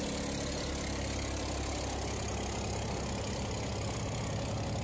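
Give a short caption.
Heavy boat engines running steadily at a low pitch, the note shifting a few times, over the rush of churned river water.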